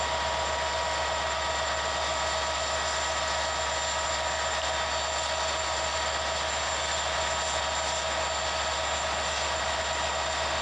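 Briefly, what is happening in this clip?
CFR class 64 diesel-electric locomotive idling at a standstill.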